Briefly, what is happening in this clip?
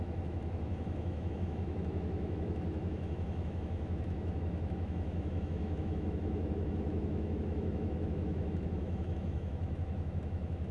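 KiHa 185 diesel railcar under way, heard from inside the passenger cabin: a steady low engine drone with the rumble of the running gear on the rails.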